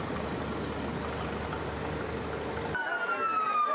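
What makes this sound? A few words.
siren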